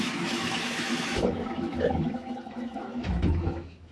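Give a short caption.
Bathroom tap running into a sink as a face is washed.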